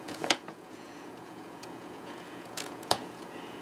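Duct tape being peeled off a cardboard box, with two short sharp rips, one about half a second in and one about three seconds in, and quiet handling in between.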